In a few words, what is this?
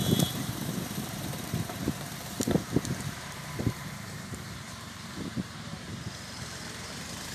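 motorcycle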